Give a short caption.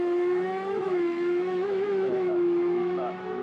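Race car engines at high revs, rising and falling with the throttle: first a small sports prototype racer accelerating through a bend.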